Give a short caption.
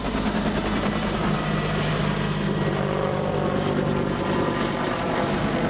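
Firefighting helicopter with a slung water bucket passing low overhead.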